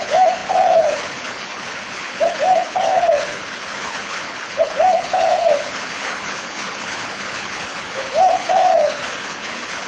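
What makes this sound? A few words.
dove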